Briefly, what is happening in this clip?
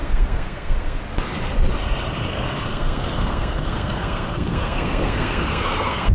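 Wind buffeting the microphone outdoors, a gusting low rumble.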